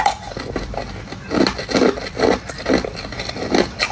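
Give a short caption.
Hard ice being bitten and chewed close to the microphone: a fast, uneven run of sharp crunches and cracks.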